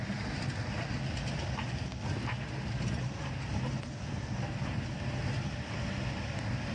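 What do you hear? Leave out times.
Inside a vehicle driving slowly over a rough gravel mountain road: steady engine and road rumble with the body knocking and rattling over stones.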